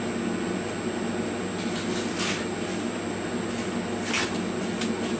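Steady low electrical hum of a kitchen appliance, with three faint brief rustles about one and a half, two and a half and four seconds in.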